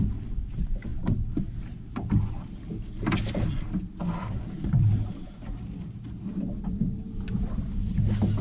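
Water lapping against a boat hull, with a low steady hum and scattered sharp clicks and knocks from fishing tackle being cast and reeled. A brief louder splash-like rush comes about three seconds in.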